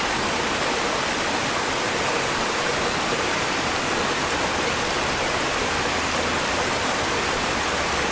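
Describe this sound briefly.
Steady rushing hiss of aquarium water moving and air bubbling, even and unbroken throughout.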